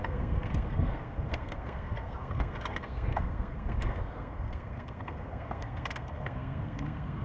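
Dirt bike ridden along a trail: a rough, low engine rumble with scattered sharp clicks and knocks, the engine's pitch climbing slightly near the end.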